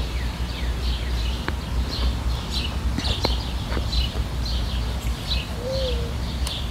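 Mourning dove cooing: two soft, low coos about six seconds apart, each rising and then falling in pitch. Small birds chirp steadily higher up throughout.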